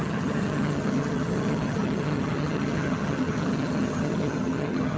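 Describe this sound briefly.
Kubota DC-93 rice combine harvester running steadily as it cuts rice, a constant diesel engine drone mixed with the machine's running noise.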